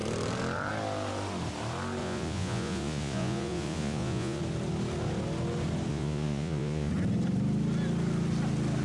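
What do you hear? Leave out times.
Quad bike (ATV) engines revving hard, the pitch climbing and dropping again and again as the throttle is worked.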